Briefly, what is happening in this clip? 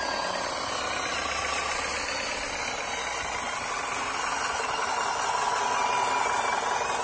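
Radio-controlled model dump trucks driving, their motors and gearboxes giving a steady mechanical running noise.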